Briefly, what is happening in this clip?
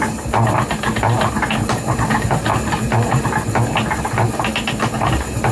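Wooden spinning wheel treadled steadily while plying yarn: a rhythmic light knocking with fine clicking from the turning wheel and flyer.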